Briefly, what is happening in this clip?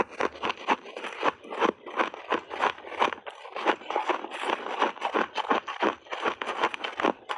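Close-miked crunching of a mouthful of mixed-berry shaved ice being chewed.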